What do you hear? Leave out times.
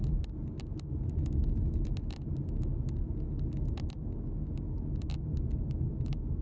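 Low rumble of road and engine noise heard inside a moving car's cabin, with scattered sharp light clicks throughout.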